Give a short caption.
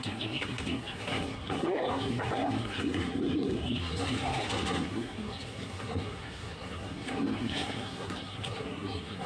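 Birds chirping and cooing, with scattered soft taps of a knife on a wooden cutting board as raw chicken is sliced.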